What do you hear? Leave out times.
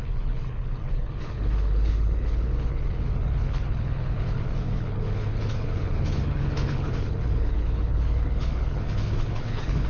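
Cabin noise of a Scania Fencer F1 bus on the move: a loud low rumble.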